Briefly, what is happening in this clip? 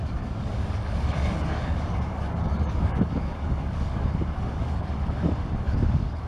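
Freight train of covered hopper cars rolling away through a grade crossing: a steady rumble of steel wheels on rail with a few knocks.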